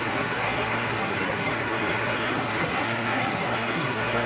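A fire engine's diesel engine running steadily at idle, with a low, even hum.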